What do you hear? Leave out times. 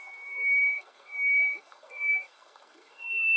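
Hoopoe lark singing: a series of clear, piping whistled notes, evenly spaced and stepping up in pitch.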